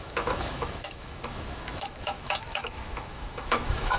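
Irregular light clicks and taps, about a dozen of them, from a small plastic bottle of two-stroke fuel being squeezed and handled against a lawn mower engine.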